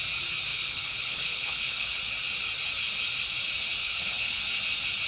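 Cicadas droning: a loud, steady, high-pitched buzzing chorus.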